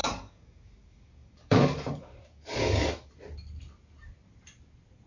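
Ramen noodles slurped from chopsticks: two short, loud, noisy slurps about two and three seconds in, after a brief click near the start.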